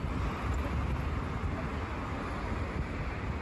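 Outdoor background noise: a steady low rumble of wind on the microphone over the hum of road traffic.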